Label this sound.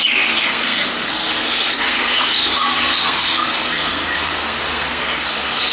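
bird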